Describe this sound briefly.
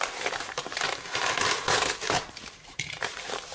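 Yellow padded bubble mailer being handled and opened, with bubble wrap inside.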